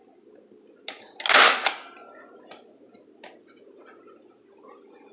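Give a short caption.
Manual spring-loaded staple gun firing into wood.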